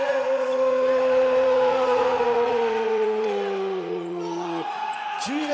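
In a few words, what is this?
commentator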